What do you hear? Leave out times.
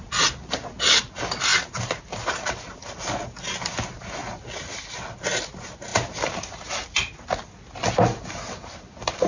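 Scissors snipping through a handbag's leather in runs of short, quick cuts with pauses between, the leather rustling as it is handled.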